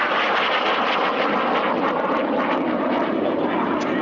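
BAe Hawk jet trainer's turbofan engine noise as it flies past, the sound deepening toward the end before cutting off suddenly.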